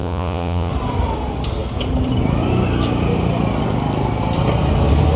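Street traffic: a motor vehicle's engine rumble grows louder over the second half as it approaches. A steady mid-pitched tone sets in near the end.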